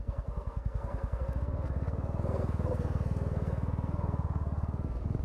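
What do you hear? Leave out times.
Motorcycle engine running while the bike is ridden slowly over a gravel riverbed, with a steady pulsing low beat.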